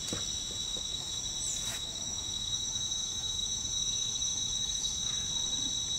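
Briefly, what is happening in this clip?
Steady chorus of insects, several shrill high tones held without a break, with a few faint clicks here and there.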